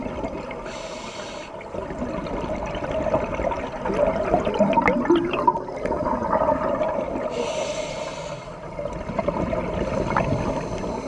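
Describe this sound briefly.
Scuba regulator breathing heard underwater.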